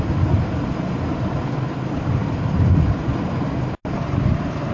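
Steady rumbling background noise that cuts out for a split second about three and a half seconds in.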